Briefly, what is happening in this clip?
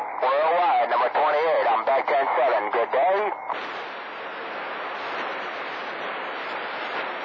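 CB radio receiving other stations.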